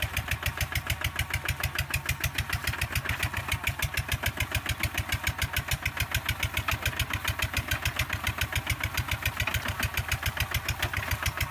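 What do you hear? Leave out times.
Two-wheel walking tractor's single-cylinder diesel engine running steadily under load as it pulls a plow through wet paddy mud, its exhaust beating in a fast, even chug.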